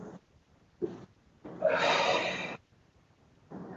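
One audible exhale, a breathy rush of air about a second long starting near two seconds in, as a person rolls on a mat during a Pilates rolling exercise. A faint short tick comes about a second in.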